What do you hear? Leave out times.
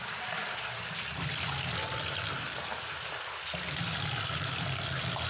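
Tap water running into a plastic bowl as sliced jengkol beans are rinsed by hand in a stainless-steel sink.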